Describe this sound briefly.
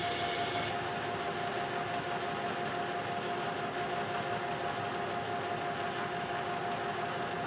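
Metal lathe running with a steady whine, its chuck spinning a 4-inch ductile iron bar.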